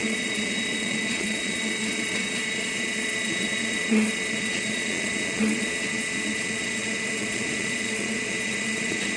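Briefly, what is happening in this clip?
Hydraulic test rig with a 12V proportional valve running.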